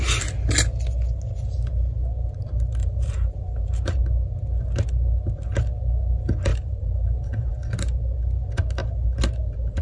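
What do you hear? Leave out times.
Metal tweezers clicking and scraping against an iPad's metal frame and LCD edge as black glue is picked away.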